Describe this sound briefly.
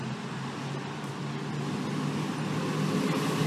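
A D-class Siemens Combino tram passing close by amid road traffic.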